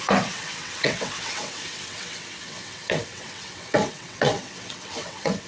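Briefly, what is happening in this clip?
A spatula scraping and knocking against a stainless steel pan while stirring chicken and tomato masala, in about a dozen irregular strokes, over a faint frying sizzle.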